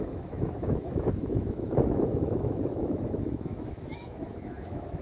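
Wind buffeting a phone's microphone: a steady, gusting rumble with faint voices in the distance.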